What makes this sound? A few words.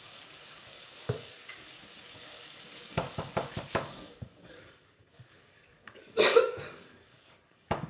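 water tap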